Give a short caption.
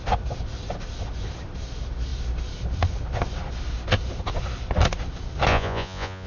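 A folded paper towel rubbed by hand over the magnetic sheet on a 3D-printer build plate.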